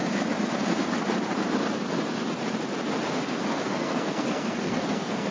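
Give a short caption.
River in flash flood: muddy floodwater churning in big standing waves, a loud, steady, unbroken rushing noise.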